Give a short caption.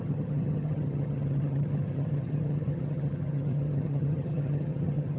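Kitfox light aircraft's engine and propeller droning at low power, heard from inside the cockpit during the landing.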